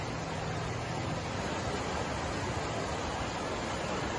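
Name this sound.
floodwater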